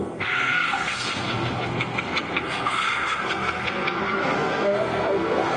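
A stage fire-and-smoke effect goes off with a sudden whoosh about half a second in, followed by a steady roaring hiss of flame and smoke. A voice comes in near the end.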